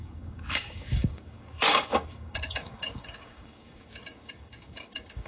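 Metal clinks and clacks from a hot sandwich maker on a camp gas stove being handled: a few sharp clicks, one loud clank about one and a half seconds in, then a run of light ringing ticks.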